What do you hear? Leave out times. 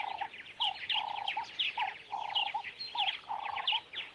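Birds calling.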